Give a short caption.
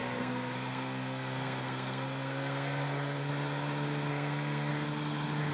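Yamaha SuperJet stand-up jet ski's two-stroke engine running under way, its pitch climbing slowly.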